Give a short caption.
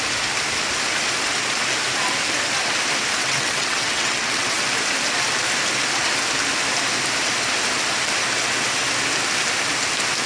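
Heavy rain pouring steadily onto trees and broad banana leaves, a constant even hiss of rain.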